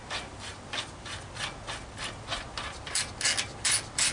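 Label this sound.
bicycle freehub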